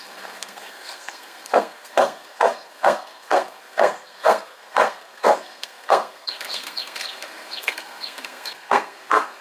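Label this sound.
wood chopping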